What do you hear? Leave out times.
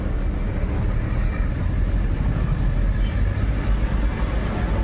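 Car driving on a hill road, heard from inside the cabin: a steady low rumble of engine and tyres.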